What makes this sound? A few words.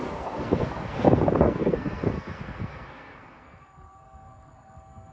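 freight train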